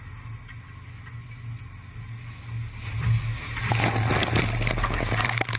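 Seawater crashing and spraying over a boat's deck as a wave breaks aboard, over the steady low drone of the boat's engine; the splashing swells and is loudest from about halfway through.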